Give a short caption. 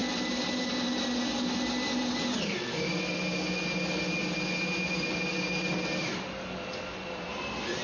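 DeWalt 20-volt cordless drill driving a windshield-removal winder, its motor and gearbox whining as it reels cutting line through the windshield urethane. The speed changes several times as the trigger is eased and pressed.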